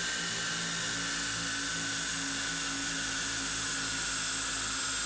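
Nissan Almera's 1.5-litre four-cylinder petrol engine running at speed under load on a chassis dynamometer, driving the front wheels on the rollers. The engine note and a high whine from the tyres and rollers hold fairly steady.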